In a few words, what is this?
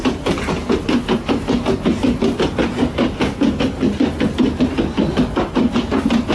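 suitcase wheels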